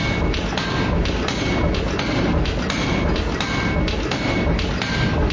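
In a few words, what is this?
power hammer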